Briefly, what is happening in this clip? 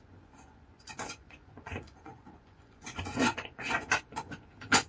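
Metal parts being handled: perforated steel plates, bolts and an aluminium extrusion rail clinking and scraping against each other.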